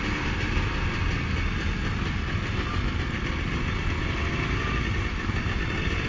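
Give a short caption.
Dirt bike engine running at low riding speed, heard from the rider's own bike, with the engines of a group of trail motorcycles riding close around it. The sound is steady throughout.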